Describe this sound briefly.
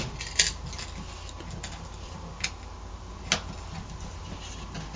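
Plastic pry tools clicking and tapping against the Samsung Galaxy Z Flip's glass back covers as they are worked loose from their adhesive.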